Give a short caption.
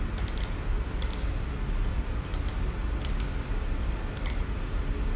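Computer mouse clicks and keyboard keystrokes, about ten short sharp clicks at irregular intervals, over a low steady hum.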